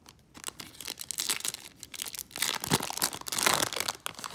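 A foil Yu-Gi-Oh! booster pack wrapper being torn open and crinkled by hand: a dense run of crinkling and tearing from about half a second in until near the end.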